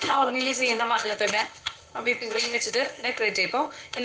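A metal spoon stirring a thick condensed-milk coating in a glass bowl, knocking against the glass several times.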